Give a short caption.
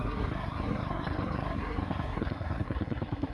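Dirt bike engine running as the bike is ridden along a trail.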